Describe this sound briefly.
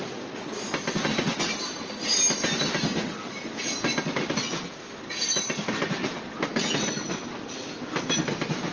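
Freight cars of a long manifest train (tank cars, covered hoppers, gondolas, boxcars) rolling past.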